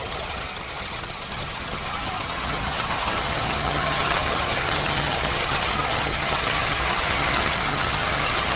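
Heavy downpour of rain hissing onto a flooded street, with tractor engines running as tractors drive past through the standing water; the engines grow louder about three seconds in.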